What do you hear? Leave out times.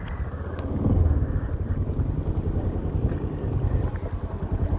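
Motorcycle engine running at low speed, its level rising and falling with the throttle over rough, muddy ground.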